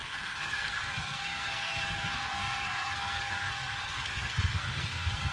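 Model trains running on the layout: a steady whir of motors over a low rumble of wagons rolling on the track, with a few louder knocks about four and a half seconds in.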